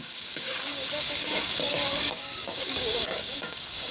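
Crabs, garlic, ginger and onion sizzling in a metal wok as they are stir-fried, with a metal spoon scraping and clinking against the pan about six times at irregular intervals.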